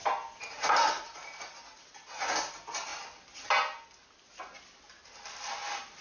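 Steel radiator key clinking and scraping against the cast iron inside the sections of a 1935 Ideal Narag radiator as it is worked to join them, in irregular metallic clanks about a second apart.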